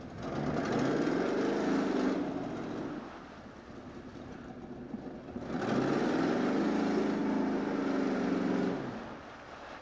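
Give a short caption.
Lifted Chevy pickup's engine revving hard in three long surges.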